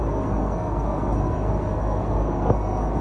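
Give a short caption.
Inside an RTA Cleveland Green Line light rail car.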